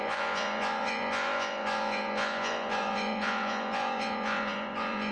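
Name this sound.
church bell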